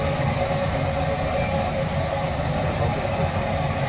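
Open electric sightseeing car driving along, a steady rumble of its running with a steady whine over it.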